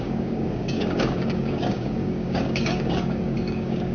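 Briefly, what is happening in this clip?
Kubota micro excavator's small diesel engine running steadily under load while the arm and bucket dig into dirt, with irregular clicks and clanks from the bucket, pins and stones.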